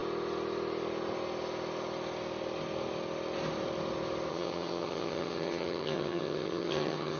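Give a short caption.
Pneumatic valve block for a Heidelberg Speedmaster CD 102 press being switched on a test bench.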